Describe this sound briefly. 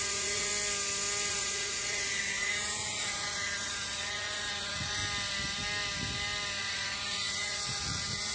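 A steady machine whine with a few faint clicks.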